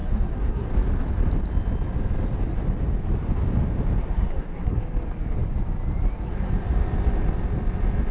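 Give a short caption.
Kawasaki Ninja 400 parallel-twin engine heard while riding, under heavy wind rush.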